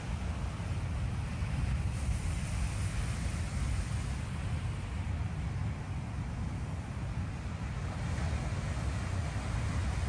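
Ocean surf breaking on a rocky shore: a steady wash of waves, with wind buffeting the microphone in a heavy low rumble that is the loudest part.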